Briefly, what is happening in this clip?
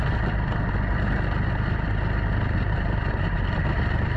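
Several quarter midget race cars' Briggs & Stratton Animal single-cylinder engines running together at racing speed, in a steady loud drone with the pitch wavering as the cars go around the track.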